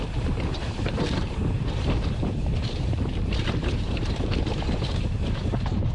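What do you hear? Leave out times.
Wind buffeting the microphone of a camera on a mountain bike descending a trail, with frequent rattles and knocks from the bike over rough ground.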